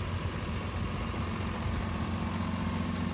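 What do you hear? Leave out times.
The 300-horsepower PACCAR diesel engine of a 2019 Kenworth T270 rollback tow truck idling steadily.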